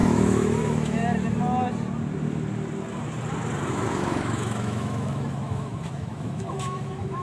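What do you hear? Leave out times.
Street traffic: motorcycles and other small vehicles passing one after another, each swelling and fading, over a steady low engine hum.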